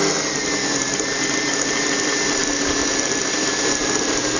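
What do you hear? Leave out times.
Small electric bench grinder running steadily while brass miner's lamp parts are pressed against its buffing wheel.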